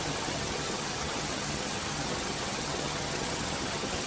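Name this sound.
recording hiss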